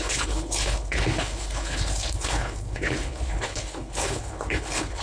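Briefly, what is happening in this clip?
Hands mixing and kneading pizza dough in a plastic bowl: faint, irregular soft squishing and patting.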